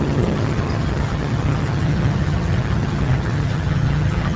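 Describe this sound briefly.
Steady heavy rain hissing on the ground and roof.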